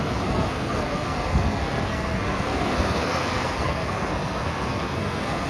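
Small ocean waves breaking over rocks and washing up a sandy beach in a steady wash of surf, with some wind rumbling on the microphone.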